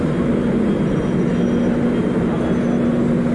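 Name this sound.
train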